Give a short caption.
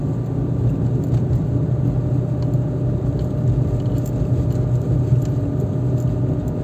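Car driving, heard from inside the cabin: a steady low engine and road rumble.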